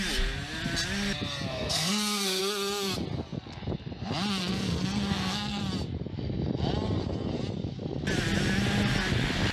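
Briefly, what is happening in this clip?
Kawasaki KX85's two-stroke single-cylinder engine revving up and down under load, its pitch climbing and dropping again and again through gear changes and throttle roll-offs, with wind buffeting the bike-mounted camera microphone.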